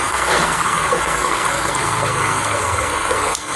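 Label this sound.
water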